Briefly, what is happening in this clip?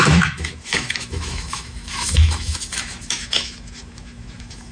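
Adhesive vinyl decal and clear contact-paper transfer sheet being peeled and handled: scattered crackling, tearing rustles and light clicks.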